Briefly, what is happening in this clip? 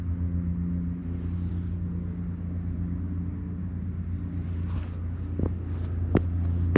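Sneaker footsteps tapping and scuffing on a concrete driveway in scattered, irregular steps, over a steady low motor hum.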